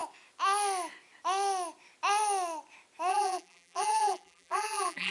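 A young infant cooing a string of short "ah" sounds at an even pace, about one every 0.7 seconds, each rising and falling in pitch.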